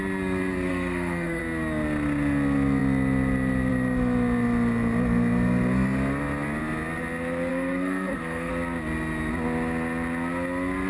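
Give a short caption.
Sport motorcycle's engine heard from an onboard camera at track speed. The engine note sinks as the rider slows into corners and climbs again on acceleration, broken by quick jumps in pitch at gear changes, over a steady rush of wind on the microphone.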